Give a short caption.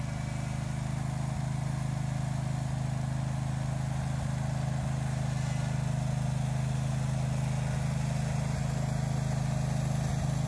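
Small gasoline engine of a homemade rubber-tracked vehicle running steadily while the vehicle drives.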